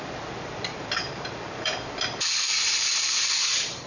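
A few ratchet clicks, then a power ratchet runs for about a second and a half with a steady, hissing whir, spinning out a bolt on the Supra's drive shaft joint.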